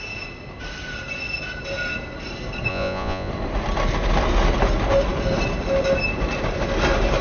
Sound effects > Vehicles
Tram screeching near Ekedal, Gothenburg, recorded with a Zoom H5.